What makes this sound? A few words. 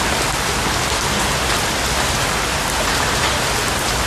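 rain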